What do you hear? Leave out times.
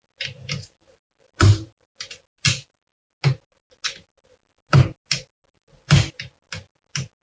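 Plastic building bricks being handled and pressed together in gloved hands: scattered light clicks and taps at an uneven pace.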